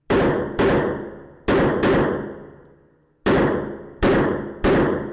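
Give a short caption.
Handgun shots echoing in an indoor shooting range during a practical-shooting stage, about thirty in all, each with a ringing tail off the walls.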